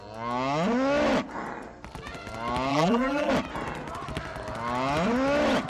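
Cow mooing three times, each long call rising and then falling in pitch.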